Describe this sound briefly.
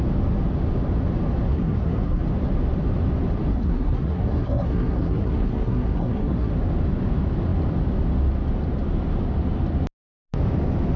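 Scania R580's V8 diesel engine and tyre noise heard inside the truck cab while cruising: a steady low drone.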